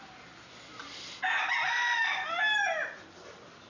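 A rooster crowing once, loud, starting about one and a half seconds in and lasting under two seconds, the call bending downward as it ends.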